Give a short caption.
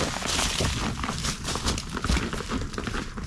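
Footsteps on a leaf-covered forest trail, with short scattered crunches.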